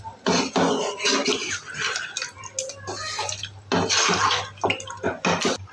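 Wooden spatula stirring yogurt-coated chicken pieces in a nonstick kadai: irregular wet squelching and scraping against the pan, with a few sharp knocks of the spatula on the pan.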